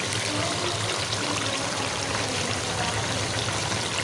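Beef frying in ghee in a cooking pot, sizzling steadily, with yogurt added onto it.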